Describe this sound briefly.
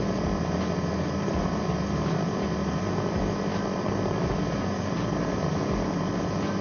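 A motor running steadily with a constant hum.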